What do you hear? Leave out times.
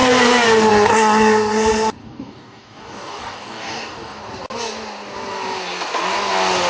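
Rally car engine revving hard as it drives past, its pitch climbing and dropping with gear changes and lifts off the throttle.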